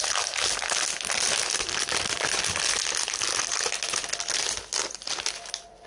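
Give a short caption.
Thin plastic packaging crinkling and rustling as hands handle the small zip-lock bags of diamond painting drills on the plastic-covered canvas.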